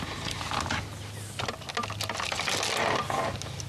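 Insulated electrical wire being fed by hand into a PVC conduit fitting: irregular scrapes, rustles and light clicks of cable sliding against plastic, over a low steady hum.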